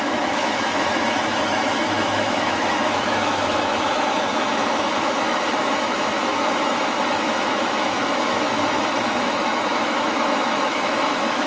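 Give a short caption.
Handheld gas blowtorch burning with a steady, even hiss.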